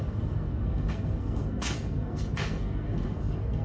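Three short sharp taps in a kitchen, the loudest a little under two seconds in, over a steady low background noise.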